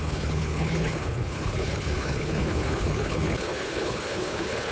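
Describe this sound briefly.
Quad bike engines running under throttle.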